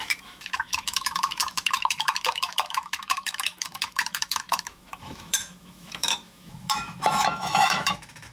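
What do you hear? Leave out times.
Wooden chopsticks rapidly whisking beaten eggs in a glass measuring cup, a quick run of clicks against the glass.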